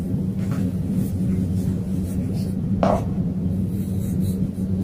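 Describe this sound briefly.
Hands crushing and crumbling soft reformed gym chalk in a tub of loose chalk powder: quiet crunches and powdery rubbing, over a low steady hum.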